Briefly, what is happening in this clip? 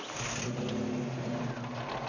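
A rally car's engine being started: a short spell of cranking.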